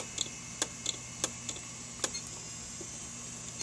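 A failing 7200 RPM IBM Deskstar hard drive heard electromagnetically through a telephone-listener pickup coil and amplifier: a steady electrical hum from the spindle motor under irregular sharp clicks as the voice coil moves the heads back to the stops and tries again. The drive cannot load its microcode from the platters and never comes ready.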